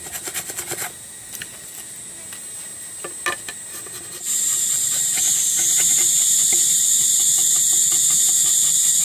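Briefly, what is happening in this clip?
A large knife blade scraping and shaving green bamboo in quick repeated strokes, with a single sharp click.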